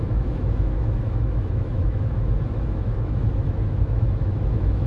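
Steady low rumble of a car's engine and road noise inside the cabin, with a faint steady hum above it.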